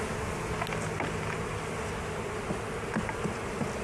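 Honey bees buzzing around an open hive, a steady hum. A few light wooden knocks come from the hive frames being moved.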